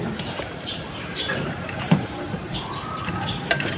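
Small bird chirping in a series of short, falling, high-pitched chirps, with faint clicks from hands handling wires and electrical tape.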